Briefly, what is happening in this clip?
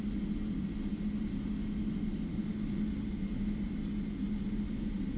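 Boeing 777-300ER cabin noise while taxiing, with the GE90-115B turbofans at idle: a steady low drone and a faint steady whine above it.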